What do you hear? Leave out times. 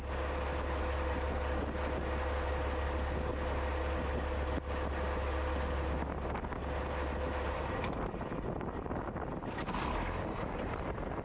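CAT C15 diesel of a 2006 Peterbilt 379 running steadily, a loud deep drone with a steady hum, picked up outside the cab beside the exhaust stack.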